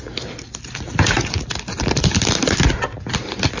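Plastic packaging crinkling and crackling as it is pulled off a portable charger, in a run of irregular crackles from about a second in until near the end.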